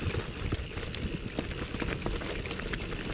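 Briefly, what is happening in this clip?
Mountain bike descending rough gravel and stony trail: tyres crunching over stones and the bike rattling and clattering continuously, with wind buffeting the camera microphone.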